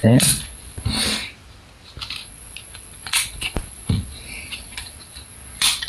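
Plastic LEGO pieces clicking as a minifigure lightsaber is pressed into a clip on the model. There are a few sharp clicks with quiet handling between them, and the loudest comes near the end.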